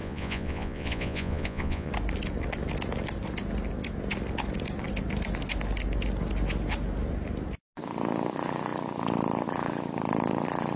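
Domestic cat purring while suckling on a finger, with quick wet sucking clicks over a steady low purr. After a short break, a mother cat nursing kittens purrs in a rhythmic in-and-out pulse, about two pulses a second.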